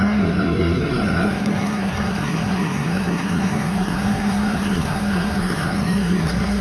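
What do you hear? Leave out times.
Walker MTGHS riding mower's Kohler engine running steadily at mowing speed, with the deck blades and grass-handling blower turning as it cuts and bags grass and leaves.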